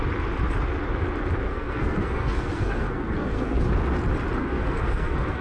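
Wind and road noise from riding a Zero 10X electric scooter: a steady rushing with a heavy, buffeting low rumble and no distinct tones.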